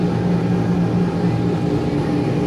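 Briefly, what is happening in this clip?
Electric blower fan of an inflatable arch running steadily, a constant motor hum at one fixed pitch.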